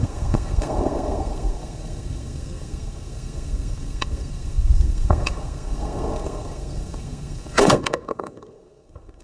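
A single shotgun blast about seven and a half seconds in, with a brief echo, from a Charles Daly 601 DPS semi-automatic 12-gauge firing a Fiocchi Exacta low-recoil 00 buckshot load.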